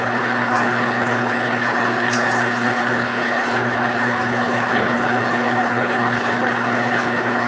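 Steady electrical hum with a hiss behind it, holding at one level throughout, with a few faint soft clicks.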